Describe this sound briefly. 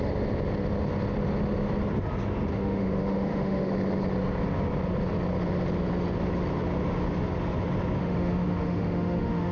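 MAN LE280B 4x4 truck's diesel engine running steadily under way, with tyre and road rumble.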